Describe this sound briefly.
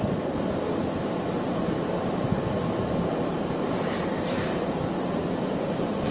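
Steady roar of a glassblowing hot shop's gas-fired furnaces and exhaust ventilation, with a few faint clicks scattered through it.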